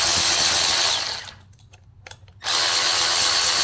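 Milwaukee cordless electric ratchet with a 3 mm hex bit spinning out the small Allen screws on a Tial wastegate's top cap. It runs steadily, stops about one and a half seconds in, then starts again a second later and runs to the end.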